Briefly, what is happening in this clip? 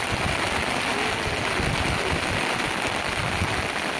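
Steady, heavy rain falling, with irregular low rumbles of wind gusting on the microphone.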